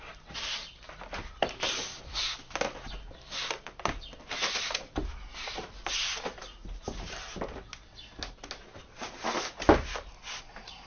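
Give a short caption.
Thin aluminium sheet being bent by hand over angle iron under a wooden board: irregular rubbing and scuffing of hands and wood, with a few sharper knocks.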